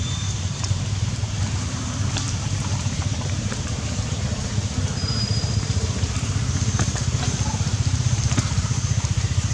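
Steady low rumble of wind buffeting the microphone outdoors, with faint high insect-like tones and a few soft clicks.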